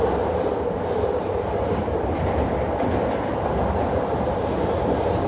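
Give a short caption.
PATH PA-5 subway car running through a tunnel, heard from inside the car: steady wheel and track rumble.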